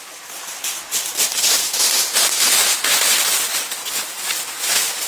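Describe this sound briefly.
Steady rushing outdoor noise, like running water.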